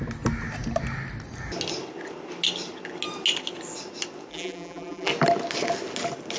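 A metal spoon scooping canned fruit cocktail out of an open tin can, clinking and scraping against the can and the bowl rim in scattered knocks. The sharpest clinks come about two-thirds of the way in.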